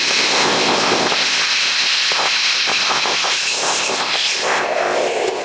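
Wind rushing over the microphone and a zipline trolley running along the steel cable at speed, with a faint steady high whine; the rush eases off near the end as the rider slows.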